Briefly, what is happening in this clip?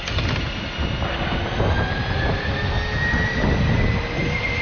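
Electric go-kart motor whining at speed.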